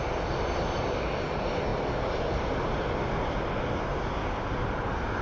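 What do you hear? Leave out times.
Jet engine noise of an Airbus A320-family airliner on final approach and landing, a steady even sound with no sudden changes.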